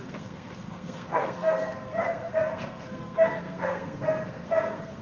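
A dog barking over and over, about two barks a second, starting a little over a second in.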